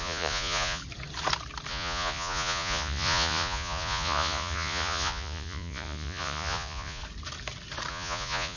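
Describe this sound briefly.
Soft, dusty lumps of reused pure cement crushed and crumbled in bare hands, grains and pieces falling and splashing into water in a plastic tub. The crumbling and splashing go on without a break.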